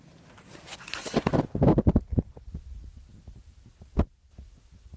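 Handling noise from the recording camera as it is picked up: a burst of rubbing and close knocks about a second in, then single dull thumps about a second apart as it is carried.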